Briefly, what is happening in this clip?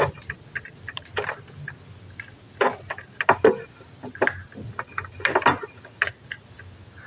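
Small sharp clicks of a screwdriver working the screws of a plastic TrackMaster toy van.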